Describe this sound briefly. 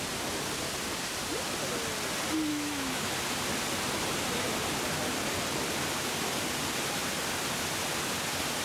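Waterfall cascading over rock ledges close by: a steady, loud rush of falling water.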